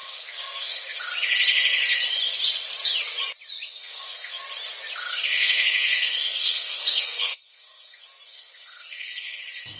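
Recorded birdsong, a mix of chirps, whistled sweeps and a fast trill, looping so that the same passage of about four seconds plays twice before fading to a quieter stretch.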